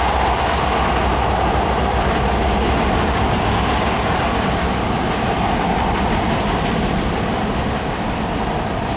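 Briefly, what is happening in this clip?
Montana Rail Link diesel freight locomotives pulling a train of tank cars past at close range.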